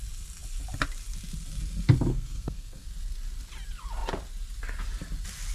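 Porridge of oats, milk and water cooking in a pan on the hob, with a steady hiss and sizzle, while a spoon knocks against the pan a few times and scrapes around it once near the middle.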